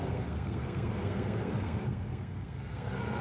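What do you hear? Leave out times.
Demolition derby cars' engines running under load, a dense steady rumble.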